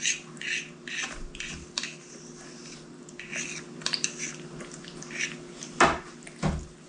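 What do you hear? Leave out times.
A baby chewing a mouthful of durian, making a run of small wet mouth clicks and lip smacks.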